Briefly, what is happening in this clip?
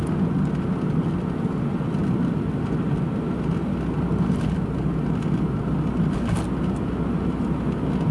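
Car engine and tyre noise heard from inside the cabin while driving at a steady pace, a constant low rumble with a handful of brief clicks or knocks now and then.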